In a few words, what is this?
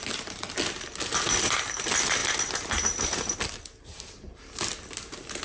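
packaging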